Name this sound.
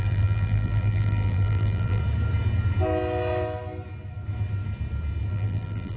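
train horn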